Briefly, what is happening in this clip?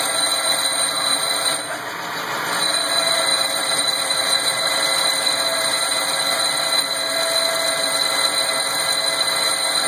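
Grizzly CNC lathe running a program that takes the finish cut on a 5-inch-gauge locomotive wheel: a steady whine from the machine with the hiss of the cut and flood coolant.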